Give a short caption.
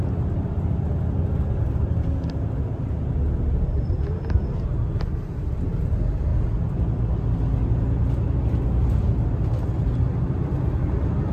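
City bus under way, heard from inside the passenger cabin: a steady low engine and road rumble, with a faint whine that rises in pitch now and then as the bus gathers speed.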